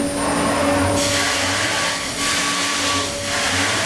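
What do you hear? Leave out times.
Kimla BPF1520 CNC milling machine, its 8 kW high-speed spindle cutting a polyurethane foam block.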